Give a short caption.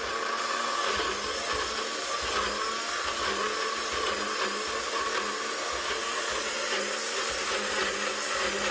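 Compact personal bullet-style blender.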